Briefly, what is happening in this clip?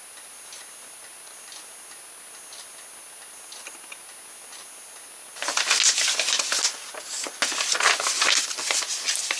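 Paper instruction booklet rustling as its pages are turned and folded back: several short bursts of paper noise with a sharp click among them, a quiet spell.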